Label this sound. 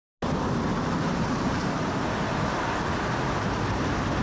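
traffic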